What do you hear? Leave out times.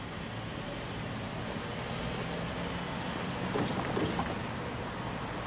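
Road traffic.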